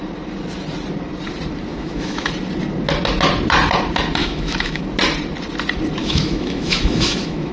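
Sharp clicks and taps of a hard plastic toy train being handled and turned over in gloved hands, a quick run of them about three seconds in and a few scattered ones after. Faint low hum underneath.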